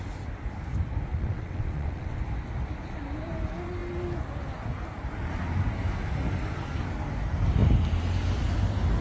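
A steady low outdoor rumble that swells about seven and a half seconds in, with a faint brief tone around three and a half seconds in.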